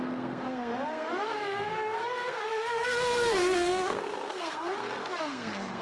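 Drag racing motorcycle launching and accelerating hard down the strip, its engine note climbing and dropping back several times as it shifts up through the gears, then falling away near the end.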